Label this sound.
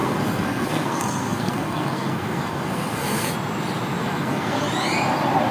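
cat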